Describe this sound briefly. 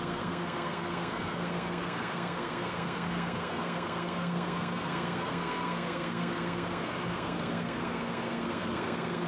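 TEMU1000 Taroko Express electric train moving past the platform, a steady hum of its electrical equipment over rolling wheel and rail noise.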